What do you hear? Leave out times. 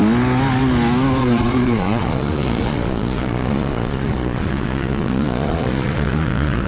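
Onboard sound of a motocross dirt bike's engine at race pace, its revs rising and falling through the corners and jumps.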